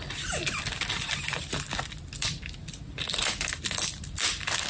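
Cellophane wrapper on a deck of playing cards crinkling and tearing as fingers pick it open, in small scattered crackles with sharper ones about two and a half seconds in and near the end.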